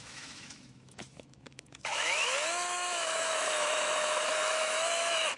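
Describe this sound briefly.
DeWalt 20V brushless 12-inch battery chainsaw (DCCS620B) cutting a branch.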